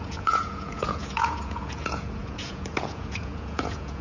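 Pickleball rally: hard paddles striking a plastic pickleball, with its bounces on the hard court, as a run of sharp hollow pocks, about one every half second to one second, several with a short ringing tone.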